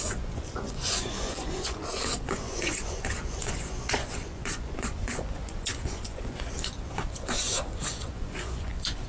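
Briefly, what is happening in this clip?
Close-up eating sounds of spicy noodles: repeated short slurps as noodles are sucked into the mouth, between wet chewing and lip-smacking clicks.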